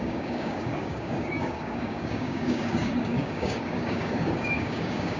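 Passenger train rolling on the rails through the station: a steady, loud rumble of wheels and coaches, with two brief, faint high wheel squeals.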